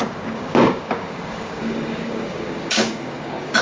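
Steel C-clamps and locking pliers clinking and knocking against each other and the wood as they are set and tightened on a glue-up of plywood pieces: a few sharp metallic clinks at uneven intervals.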